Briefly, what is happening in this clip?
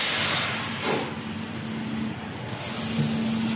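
Automatic vertical sand-molding machine working its cycle.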